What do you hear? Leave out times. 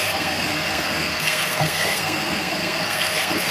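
Pellet-extruder 3D printer built on a Prusa MK4 running a print: a steady whir of fans and motors, with brief high-pitched stepper-motor whines coming and going as the print head moves, and light clicks.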